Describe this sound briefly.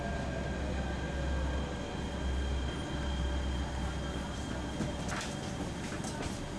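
MTR K-Train slowing in a tunnel, heard from inside the car.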